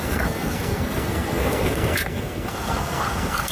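Steady low rumble of surf and wind on the microphone at the shore, with a couple of short sharp scraping clicks about half a second and one and a half seconds in.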